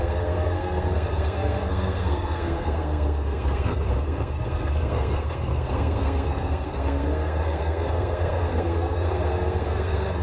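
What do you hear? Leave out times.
A VW Scirocco race car's four-cylinder engine at racing speed, heard loud from inside the cockpit. The revs rise and fall again and again as the car laps the oval, over a heavy low rumble.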